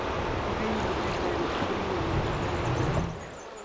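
Steady rushing noise of a fast-flowing river, with faint voices in it. It drops away abruptly about three seconds in.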